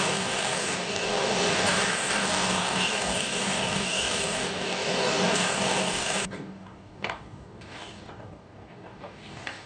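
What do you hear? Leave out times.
Belt grinder running with a small metal fitting pressed against the belt at the contact wheel.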